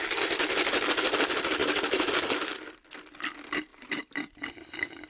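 Loud, close eating noise while a large toast is being eaten: a dense rapid crackling and rustling for about two and a half seconds, then scattered clicks and small mouth and handling noises.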